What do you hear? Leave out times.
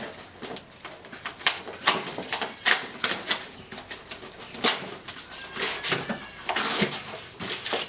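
Cardboard carton flaps being pulled open and handled.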